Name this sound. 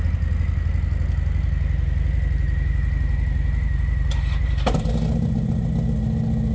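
motorcycle engine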